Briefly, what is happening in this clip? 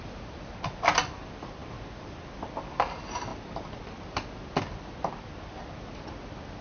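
Metal front panel and chassis of a Behringer Ultragain MIC2200 preamp being handled and set down, giving a scattered series of light clicks and metallic knocks.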